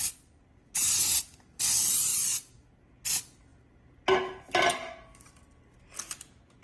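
Baker's Joy aerosol baking spray hissing into a bundt cake pan in four bursts, the middle two longer. About three and a half seconds in come two sharp clanks, followed by a few lighter clinks and a knock near the end.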